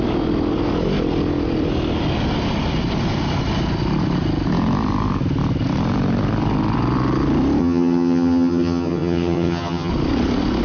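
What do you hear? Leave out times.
Dirt bike engine running loud and steady while being ridden on a trail, its pitch wavering up and down with the throttle.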